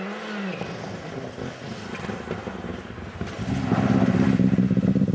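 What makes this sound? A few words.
car engine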